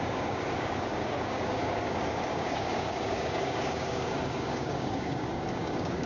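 Ferroviaria Andina diesel locomotive passing slowly at close range, its engine running with a steady, even noise.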